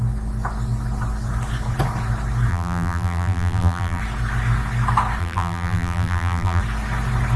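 Steady low electrical hum and faint hiss from the recording setup, with a few faint computer-mouse clicks.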